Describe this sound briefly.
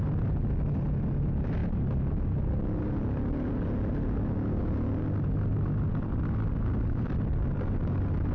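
Motorcycle engines running at cruising speed in traffic, a steady loud drone whose pitch rises and falls as the throttle changes.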